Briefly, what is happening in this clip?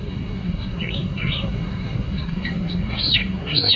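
Birds calling.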